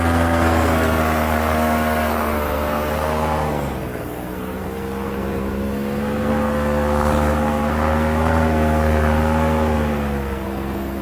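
Paramotor engine and propeller running under power as the machine flies low over the field. The pitch drops about three and a half seconds in, then rises and falls gently.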